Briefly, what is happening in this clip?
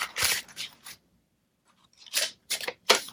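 Paper dollar bills and clear plastic binder envelopes being handled.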